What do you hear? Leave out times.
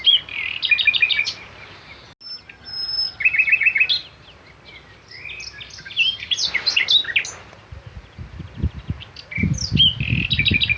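Songbirds singing.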